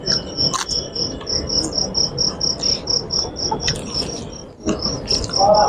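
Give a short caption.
A cricket chirping steadily.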